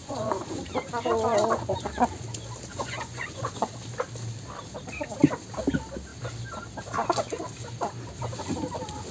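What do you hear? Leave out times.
A flock of chickens, hens and roosters, clucking in short repeated calls as they forage.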